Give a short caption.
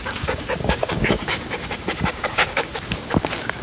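A standard poodle puppy panting faintly close to the microphone, with scattered light clicks and taps throughout.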